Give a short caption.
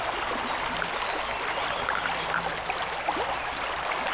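Flowing river water: a steady rush.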